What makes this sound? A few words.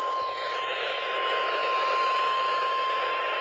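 weather radio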